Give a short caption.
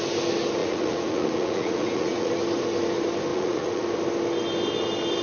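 Volkswagen Vento TSI turbocharged petrol engine running steadily, heard from the open engine bay as an even hum with a constant tone in it. The level holds steady, with no surging.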